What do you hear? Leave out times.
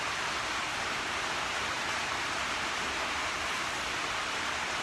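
Steady rain falling on a corrugated metal shed: an even hiss with no breaks.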